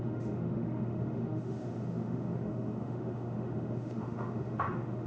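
Steady low hum of restaurant background noise, with a short hiss about one and a half seconds in and a few light clinks of chopsticks and grill tongs, the loudest near the end.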